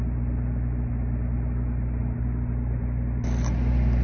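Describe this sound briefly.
Shielded metal arc welding with a 7018 low-hydrogen rod.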